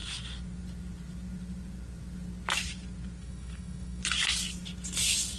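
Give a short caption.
A sheet of letter-size paper being folded in half and creased flat by hand.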